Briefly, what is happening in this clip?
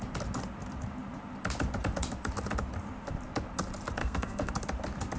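Fast, continuous touch-typing on a laptop's low-profile chiclet keyboard: a dense, uneven run of quick key clicks with no pauses.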